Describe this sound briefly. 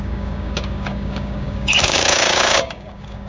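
Impact wrench on a lug nut.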